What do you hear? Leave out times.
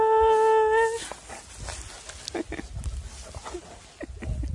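Large long-haired dog giving a short howl.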